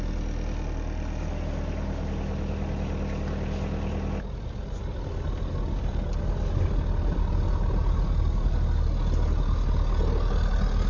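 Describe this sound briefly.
Sherp amphibious ATV diesel engines idling close by, a steady low drone.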